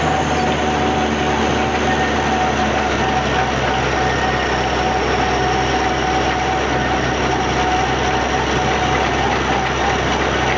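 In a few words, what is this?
drilling rig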